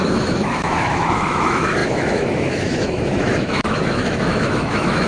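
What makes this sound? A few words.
paint scraper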